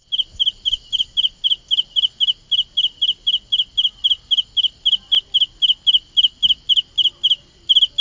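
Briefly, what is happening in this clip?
Cricket chirping.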